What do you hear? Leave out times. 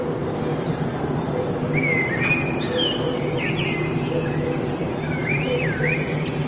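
Small birds chirping and whistling.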